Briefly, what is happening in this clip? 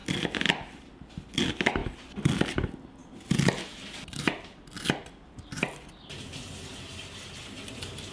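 Chef's knife chopping onion and celery on a wooden cutting board: a string of separate, uneven knocks.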